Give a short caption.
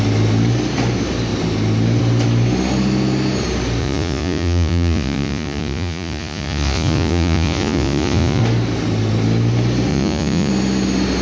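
Sofam petrol tank engine from an AMX-13, running for the first time in over 20 years.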